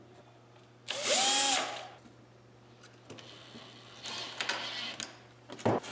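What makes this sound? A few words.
cordless drill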